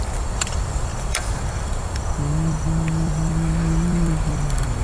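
Insects chirping in short, evenly spaced high pulses over a quiet background. A single sharp click comes about a second in, and a low steady hum starts about halfway through.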